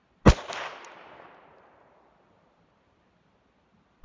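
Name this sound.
pistol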